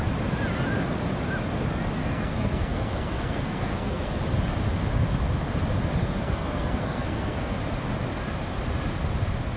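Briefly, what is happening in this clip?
Fairly large ocean surf breaking and washing up a sandy beach in a continuous rush.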